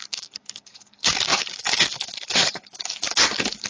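A trading card pack's wrapper being torn open and crinkled: a few light ticks, then from about a second in some two and a half seconds of dense crinkling.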